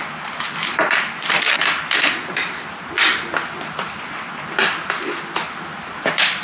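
Light, irregular clicks and taps of a new gasket being pressed into the rim of an automatic transmission oil pan, and of the pan being handled on the bench.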